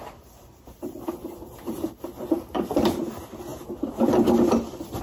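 Cloth trousers rustling and brushing as they are handled and worked onto a prop's metal-pole frame, with a few light knocks. The rustling is loudest about four seconds in.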